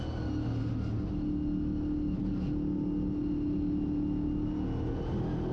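Late model stock car's V8 engine running hard at race speed, heard from inside the car. The steady high engine note wavers and drops slightly near the end.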